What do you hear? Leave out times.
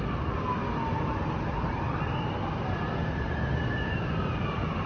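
Emergency vehicle siren wailing in the street below.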